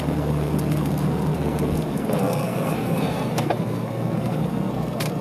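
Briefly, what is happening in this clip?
Car engine and tyre noise heard from inside the cabin as the car drives slowly.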